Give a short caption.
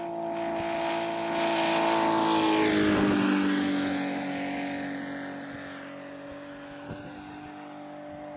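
Saito 75cc three-cylinder four-stroke radial engine of a large radio-controlled Harvard model running steadily in flight.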